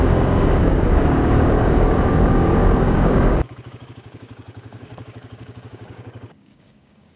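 Royal Enfield Himalayan 450's single-cylinder engine pulling along the road with wind rush for about four seconds. It then drops suddenly to the same engine idling with an even pulse, which stops nearly six and a half seconds in.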